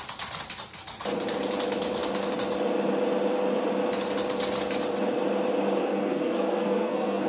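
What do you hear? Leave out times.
Rapid computer-keyboard typing clicks.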